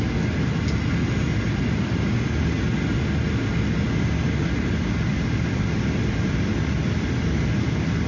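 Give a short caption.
Airliner cabin noise heard from a window seat: a steady rumble of engines and airflow.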